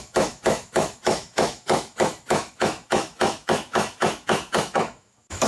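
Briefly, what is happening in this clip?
Hammering on a corrugated roof at the ridge. First come scattered knocks and a scrape as the sheeting is handled.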